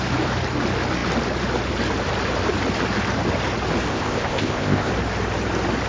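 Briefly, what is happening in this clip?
Steady rushing of water along a moving canal boat, with a low, even engine hum underneath.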